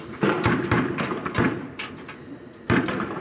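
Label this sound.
gunshots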